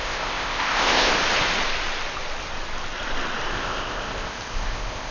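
Gentle surf washing onto a pebbly beach. One wave hisses in and draws back about half a second in.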